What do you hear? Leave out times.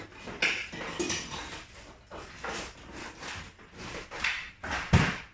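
Things being put in and shifted around in a freezer drawer: a run of irregular knocks and clatter.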